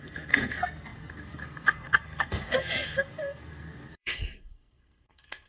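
A person laughing and snickering, with short sharp clicks mixed in; it cuts off about four seconds in, and near the end a few sharp drum-like hits begin.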